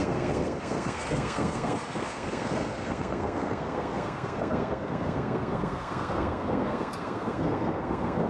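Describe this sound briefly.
Dassault Falcon 2000EX business jet's twin turbofan engines as it passes low overhead on landing approach. The sound fades in, and a high whine slides down in pitch as the jet goes over, leaving a steady rumbling jet noise.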